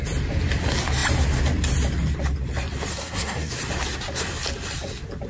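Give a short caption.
Soft rustling and rubbing as plush toys and their packaging are handled out of a cardboard box, with small crackles throughout and a low rumble underneath.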